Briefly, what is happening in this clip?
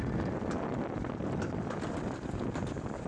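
Toboggan sled running fast down a metal slide chute: a loud, steady rumble of the runners on the track, with frequent clicks and knocks and wind buffeting the microphone.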